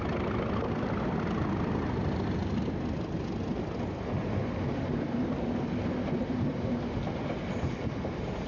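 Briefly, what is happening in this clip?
Class 37 diesel locomotive 37884 approaching and passing with a Class 318 electric unit in tow.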